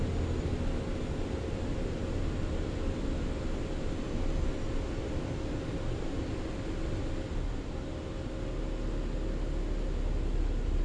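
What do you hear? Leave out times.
Cabin noise of a New Flyer city bus under way.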